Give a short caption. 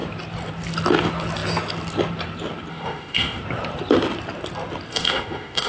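Close mouth sounds of a person eating rice and chicken curry by hand: chewing and lip smacks with scattered sharp clicks.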